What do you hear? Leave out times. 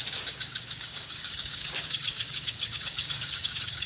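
Steady high drone of tropical insects, with a few rustles and cracks of dry leaves and brush underfoot.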